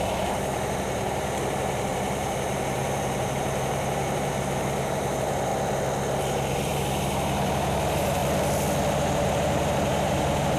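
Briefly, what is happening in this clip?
Old dump truck's engine idling steadily just after a cold start.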